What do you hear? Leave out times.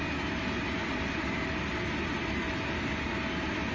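Jet aircraft running steadily: an even rush with a constant whine.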